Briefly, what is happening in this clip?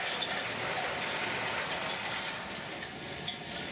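Excavated rock spoil tipping out of a railway dump wagon through a steel grate, a long rushing, rattling pour of stone.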